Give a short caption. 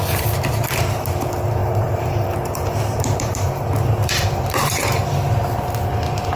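An egg frying in oil in a pan, under a steady low hum, with a few sharp clicks of a utensil against the pan.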